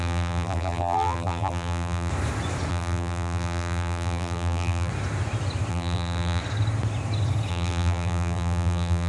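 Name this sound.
chicken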